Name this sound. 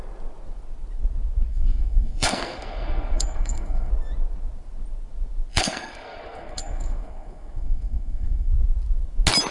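pistol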